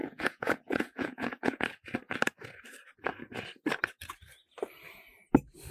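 A quick run of scratchy, scraping handling noises from the balsamic vinegar bottle, then a single sharp knock about five and a half seconds in as the glass bottle is set down on the wooden bench, followed by brief rustling.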